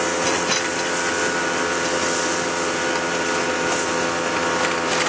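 Boat's outboard motor running steadily at a constant speed under way, with wind and water noise mixed in.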